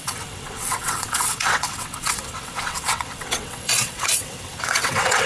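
Masking tape being pressed and rubbed down onto a hollow plastic model fuselage, faint crinkling and scratching, with two sharp clicks of tools on the workbench about three and a half seconds in.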